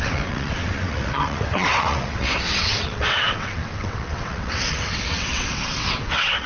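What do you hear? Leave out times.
A man breathing hard from exertion in a pull-up workout.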